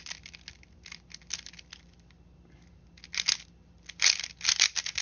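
Plastic 3x3 puzzle cube being turned through a T-perm algorithm: quick plastic clicks and clacks of the layers, sparse and quieter at first, then a loud, rapid flurry of turns in the last couple of seconds.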